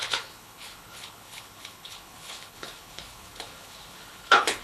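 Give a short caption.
Shaving brush lathering soap over a face, the bristles swishing in fast, even rubbing strokes.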